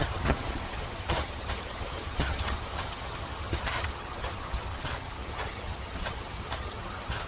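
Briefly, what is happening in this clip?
An insect chirping in a steady, fast, even pulse.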